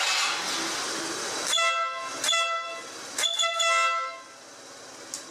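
Stebel Nautilus compact electric air horn sounding on a scooter, running off the original horn wires. It hisses for about a second and a half, then gives two short blasts of a steady car-horn-like tone about a second and a half apart.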